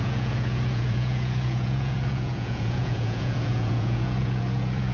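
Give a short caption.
Off-road vehicle's engine running at low revs while driving slowly over a rough dirt track, heard from inside the cabin: a steady low drone with small changes in pitch over a background of rumbling noise.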